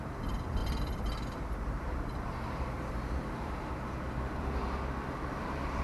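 A vehicle's engine humming steadily with road noise while driving at low speed, heard from inside the cab.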